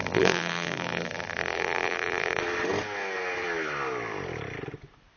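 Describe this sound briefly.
Yamaha YZ125 two-stroke single-cylinder dirt bike riding laps, its engine revving up and down again and again as the throttle is worked.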